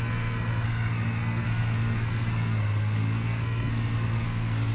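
Tractor engine running steadily while planting, a constant low drone.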